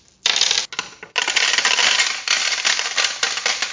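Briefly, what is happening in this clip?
Small decorative gravel pebbles clattering and clicking as they are tipped out and dropped into a clear plastic desktop aquarium, with a plastic bag crinkling. Irregular rattles and clicks, with a few longer stretches of rustling and pouring.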